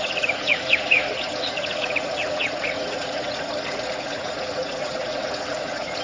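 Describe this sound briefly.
Steady trickling water with a bird calling over it.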